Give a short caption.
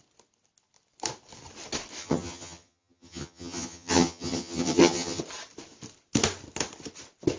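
Packing tape being peeled and ripped off a cardboard box, with crinkling of plastic wrapping, in irregular bursts with short pauses between them.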